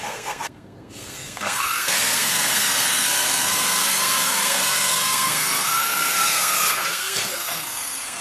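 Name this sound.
saw and drill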